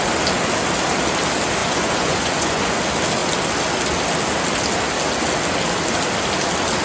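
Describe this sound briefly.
Heavy rain falling steadily on banana plants and grass: a dense, even hiss that does not let up.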